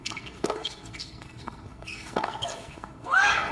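Tennis ball struck back and forth in a rally on a hard court: sharp pops of racket on ball, the two loudest about 1.7 seconds apart, with softer footfalls between. A short rising vocal cry comes near the end.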